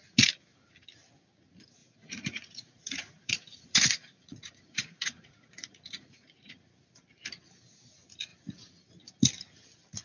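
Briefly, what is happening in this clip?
Small plastic Transformers toy figures being handled and set down on a hard surface: irregular clicks, clacks and knocks, a few of them louder than the rest.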